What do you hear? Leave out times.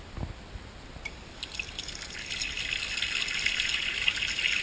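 A couple of light knocks as a cased phone is set down in a porcelain sink.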